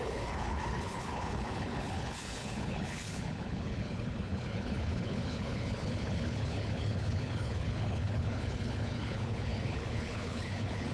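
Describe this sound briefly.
A Norfolk Southern double-stack intermodal freight passing at close range.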